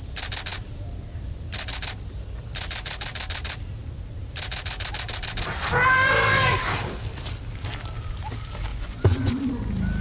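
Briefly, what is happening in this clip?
Insects droning steadily at a high pitch.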